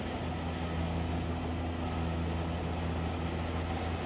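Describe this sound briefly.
Steady low mechanical hum at a constant pitch, with a rough noisy layer on top, swelling and easing slightly in loudness.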